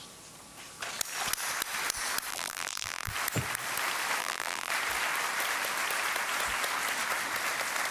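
Audience applauding: scattered claps begin about half a second in and build into steady full applause.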